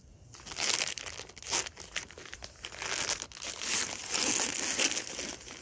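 Plastic wrapper crinkling as it is handled, a dense crackle that starts about half a second in and goes on to the end.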